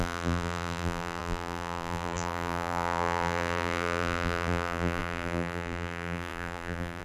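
Wind buffeting the microphone of a moving electric bicycle, over road and traffic noise that swells and fades around the middle, as a vehicle passing by would.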